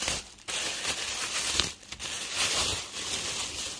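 Thin plastic bag crinkling and rustling as fingers pick at its tied knot, in bursts broken by short pauses.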